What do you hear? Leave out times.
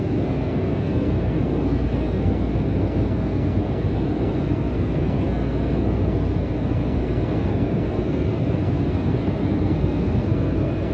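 Steady loud machinery rumble, heaviest in the low range.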